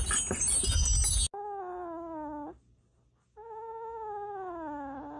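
Hanging wind chime tubes clanging and rattling hard as a large dog bites at them, cut off suddenly about one and a half seconds in. Then a chihuahua gives two drawn-out, wavering howls, a short one and a longer one, each sagging slightly in pitch.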